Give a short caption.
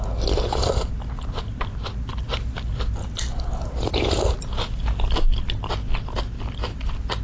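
Close-miked mouth sounds of a person eating spicy chicken and beef-tripe stew: wet chewing and biting, many small sharp clicks.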